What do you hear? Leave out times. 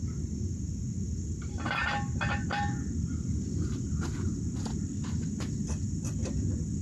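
Steady high-pitched drone of insects, over a low background rumble. A few sharp metal clanks cut through it.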